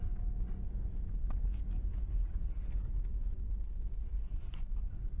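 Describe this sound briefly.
Steady low rumble of a car running, heard from inside the cabin.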